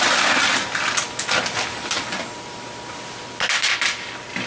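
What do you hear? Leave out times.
Hands handling a small wooden platform with a metal plate and magnets: a run of irregular light clicks, taps and rattles.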